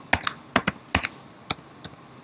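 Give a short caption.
Keystrokes on a computer keyboard as a password is typed at a login prompt: a quick run of about a dozen key presses, a pause.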